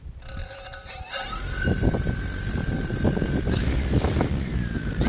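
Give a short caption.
Multicopter motors and propellers whining in several tones.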